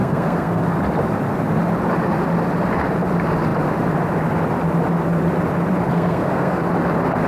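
Outboard motor running steadily at low speed, a low hum over wind and water noise, its pitch stepping up slightly near the end.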